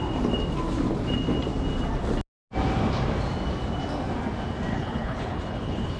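Kiha 85 series diesel railcar standing at a station platform, its engines idling in a steady rumble with a faint thin high whine coming and going. The sound cuts out completely for a moment about two and a half seconds in, then resumes unchanged.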